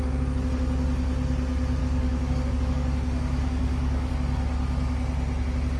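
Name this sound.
crane engine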